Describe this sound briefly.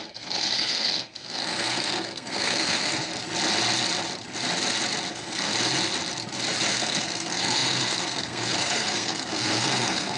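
Oster Pro 1200 blender running its pre-set Food Chop/Salsa program, its blades chopping tomatoes, onion and jalapeño in the glass jar.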